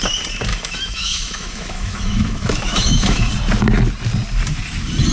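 An Inmotion V12HT electric unicycle rolling over a rocky dirt trail. A low rumble from the tyre and from wind on the microphone builds about two seconds in. Hard knocks come as the wheel hits rocks, the loudest about four seconds in and another near the end.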